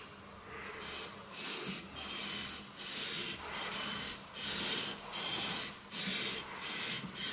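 A small tempered-steel finger-plane blade being honed on a sharpening stone: about a dozen rhythmic back-and-forth scraping strokes, roughly one and a half a second, after a single tap at the start.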